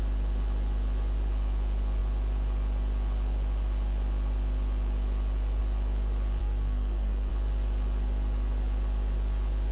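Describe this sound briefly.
Steady low electrical mains hum, a deep buzz with a row of overtones above it and a faint hiss behind.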